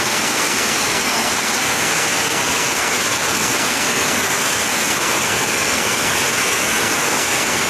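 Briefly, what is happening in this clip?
Heavy rain falling steadily on trees and broad-leaved plants, a constant even hiss with no breaks.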